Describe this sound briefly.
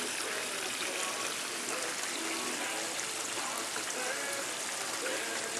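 Steady rushing water noise, an even hiss that starts abruptly and holds level, with faint distant voices underneath.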